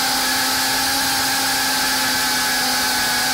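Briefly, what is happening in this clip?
GEPRC Cinelog 35 FPV cinewhoop's brushless motors and ducted propellers whining loudly, picked up by the onboard camera's microphone.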